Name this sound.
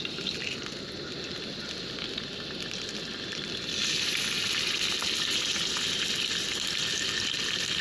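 frying grease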